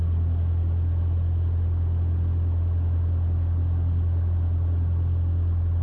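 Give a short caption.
Cessna 152's four-cylinder Lycoming engine and propeller running steadily as heard inside the cabin, a deep, even drone with no rise in power.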